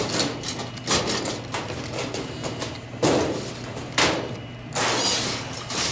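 A crowbar prying at the padlocked hasp of a metal cabinet: a series of sharp metal clanks and scrapes, heard as film soundtrack.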